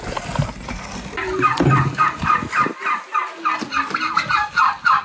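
Poultry calling in a rapid, even run of short repeated calls, about five a second, starting a little over a second in. A knock sounds near the start of the calling.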